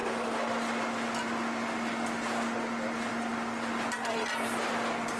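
Commercial kitchen noise: the steady hum and rush of the ventilation and stoves, with metal tongs clinking against a pan and bowl a few times, mostly near the end.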